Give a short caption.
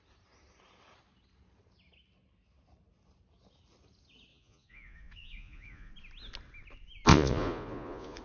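Small birds chirping.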